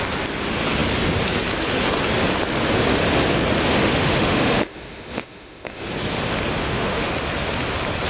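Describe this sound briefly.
Steady rush of wind blowing across the microphone, mixed with the wash of sea surf.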